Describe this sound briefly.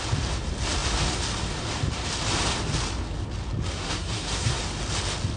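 Hurricane eyewall wind with driving rain, buffeting the microphone with a heavy low rumble.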